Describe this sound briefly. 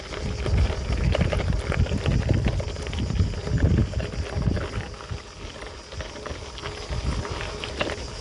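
Bicycle tyres crunching over a loose gravel track, with small rattles and ticks from the stones, while wind buffets the microphone in gusts. A steady high hiss sits behind it.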